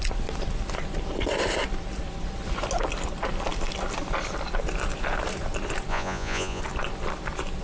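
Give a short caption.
Close-miked chewing and biting of soy-braised chicken, with many small wet mouth clicks and smacks.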